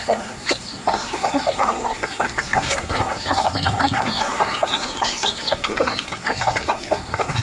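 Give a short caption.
Backyard chickens clucking and calling.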